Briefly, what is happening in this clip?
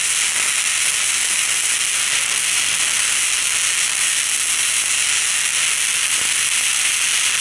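Flux-core wire welding arc from a Harbor Freight Titanium Easy Flux 125 welder, laying a bead with a back-and-forth weave on clean, ground-bright steel plate.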